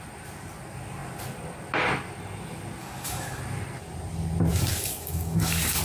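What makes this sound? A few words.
hand mixing meat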